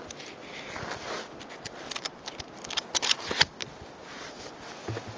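Paperback book being handled and shut: paper pages rustling and crackling in a run of short, irregular, crisp clicks.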